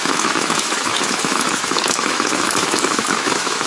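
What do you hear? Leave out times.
Heavy rain pouring steadily, with many fine drop ticks as it splashes on water and wet ground.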